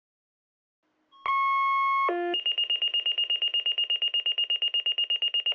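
Motorola two-way radio sounding alert tones through its speaker: a held beep about one and a half seconds in, a brief lower tone, then a fast high-pitched beeping, about nine beeps a second, for some three seconds.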